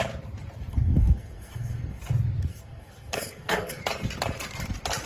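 Deep, hollow, drum-like thuds from down inside the well casing as the submersible pump's drop pipe is worked up through it: three low booms in the first three seconds, then a few sharper knocks.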